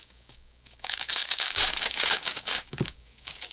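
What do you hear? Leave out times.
Foil wrappers of Panini Prizm hobby football card packs being torn open and crinkled by gloved hands, pack after pack, in bursts with short pauses between them. A few light taps are mixed in.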